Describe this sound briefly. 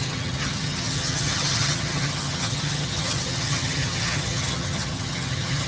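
Oil sizzling steadily in a pan as a banana-leaf-wrapped pearl spot fish parcel pan-fries, over a steady low hum.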